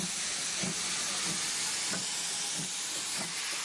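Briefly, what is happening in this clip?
Steam locomotive (GWR 1500 class pannier tank No. 1501) hissing steam with cylinder drain cocks open.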